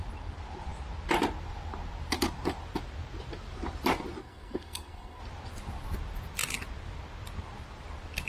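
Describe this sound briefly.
Steel sockets, an extension bar and a wrench clinking and clacking against each other and the metal socket-set case as tools are picked out and fitted together. The metal-on-metal clacks are sharp and irregular, with about five louder ones, over a low steady rumble.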